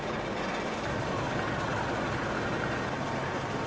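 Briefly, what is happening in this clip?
Woollen carding machine running.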